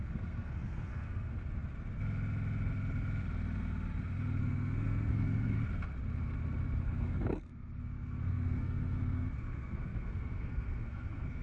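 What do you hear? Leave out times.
Harley-Davidson Road King's V-twin engine running under way as the bike is ridden.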